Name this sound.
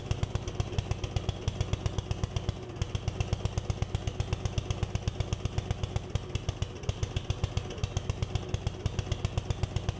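tractor engine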